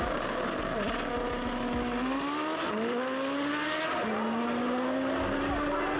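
Turbocharged drag car launching and accelerating hard down the strip, its engine note climbing and dropping back at two quick gear shifts, about three and four seconds in.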